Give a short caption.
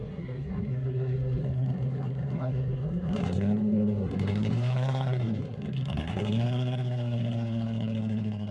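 A first-generation Ford GT's V8 idling with a deep, even beat and blipped up in two spells of revs.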